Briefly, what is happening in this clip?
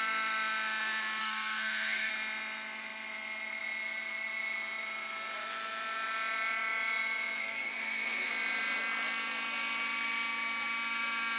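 Radio-controlled model helicopter in flight: a steady, high-pitched whine of its motor and rotors, drifting slightly up and down in pitch as the rotor speed changes.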